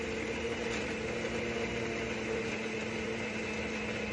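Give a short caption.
Personal bullet-style blender running steadily, with an even motor hum and whine, as it blends ice and blue curaçao into a thick slush.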